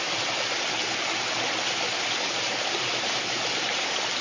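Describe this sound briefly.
Steady flowing water of a stream, with a few faint ticks late on.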